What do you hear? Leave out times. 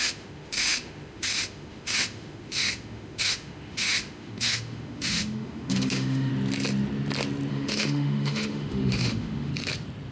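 Salt and pepper grinders twisted over raw mackerel pieces.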